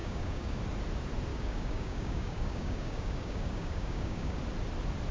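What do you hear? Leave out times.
Brown noise: a steady, unchanging deep rushing hiss, strongest in the bass and fading toward the treble.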